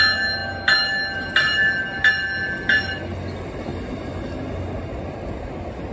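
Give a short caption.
MBTA commuter rail push-pull train passing through a station.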